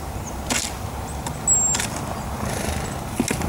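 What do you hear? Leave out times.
Eurasian blackbird pecking and rummaging in seed on a wooden feeder tray: irregular sharp taps and clicks, a few of them loud, with a few short, faint, high chirps over a steady background hiss.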